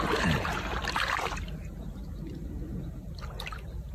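Muddy water sloshing and splashing for about two seconds, then only faint trickles and small clicks.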